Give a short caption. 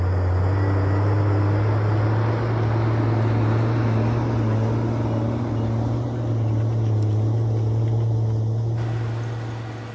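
Diesel engine of a heavy forestry skidder working under load as it pulls a heavy disc harrow through the soil.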